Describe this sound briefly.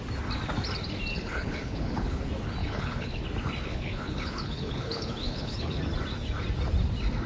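Outdoor ambience.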